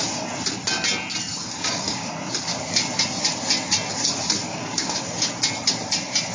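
Metal spatula striking and scraping a wok in quick stir-frying, about three clanks a second, over a steady high hiss of frying.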